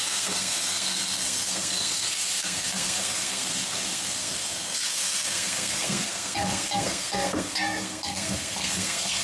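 Turmeric spice paste sizzling steadily in a metal wok. From about five and a half seconds in, a spatula scrapes and knocks against the wok, with short metallic rings.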